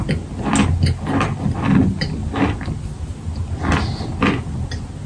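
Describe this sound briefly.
Close-up chewing of a bar of clay chalk, with many small crunching crackles.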